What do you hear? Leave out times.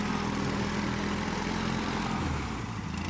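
Argo 8x8 amphibious ATV's engine running steadily as it drives out of the water and climbs the bank, with water churning around its tyres.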